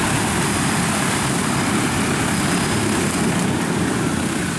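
Large multirotor agricultural spray drone whirring loudly as it hovers low and sets down to land, its battery spent. The rotor noise eases a little near the end.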